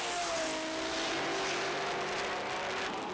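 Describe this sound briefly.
Drag car engine at full throttle launching off the line.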